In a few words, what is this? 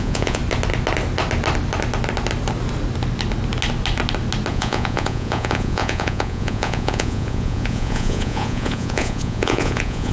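fingernail tapping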